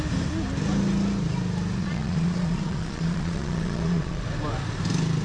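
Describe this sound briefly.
Busy city-street ambience heard on foot: traffic on the street and the indistinct voices of passers-by, over a steady low rumble.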